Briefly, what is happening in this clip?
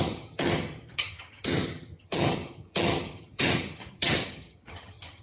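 Hammer blows breaking up an old plastered brick wall for renovation.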